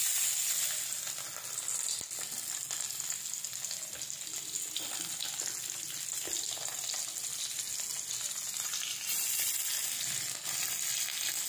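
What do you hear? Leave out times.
Turmeric-coated rohu fish steaks frying in hot oil in a kadai.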